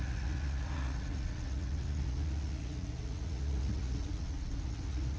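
A steady low rumbling hum on a few fixed low pitches that stays even throughout.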